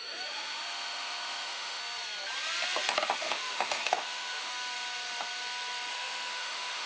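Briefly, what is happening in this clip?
Electric drill motor spinning a tube spool to wind fishing line.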